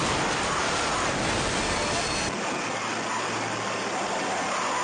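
Steady rushing road and traffic noise from a vehicle moving through highway traffic. About halfway through it cuts abruptly to a thinner, quieter rush with a low steady hum.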